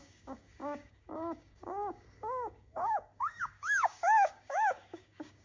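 A ten-day-old Doberman puppy crying in a string of about a dozen short whimpering squeals, each rising then falling in pitch. The cries grow higher and louder toward the middle, then turn shorter near the end.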